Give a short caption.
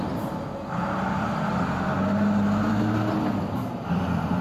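Fire engine's diesel engine pulling away and accelerating.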